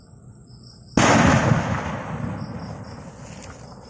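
A kwitis (Filipino skyrocket) bursts in the air with a single loud bang about a second in, and its echo fades away over the next two seconds.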